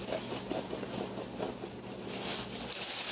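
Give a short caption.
Crunching and crackling of dry, chalky arrowroot-starch chunks.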